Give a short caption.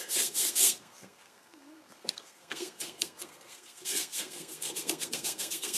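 A wide flat hake brush swept rapidly back and forth over Saunders Waterford 90 lb watercolour paper, wetting it with water. Each stroke gives a quick brushy scrub.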